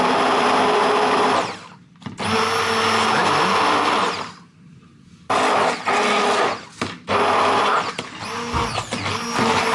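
Electric stick blender running in a bowl in about four bursts, its motor whine rising as it starts and falling as it stops, while it chops lumps of firm, cold butter.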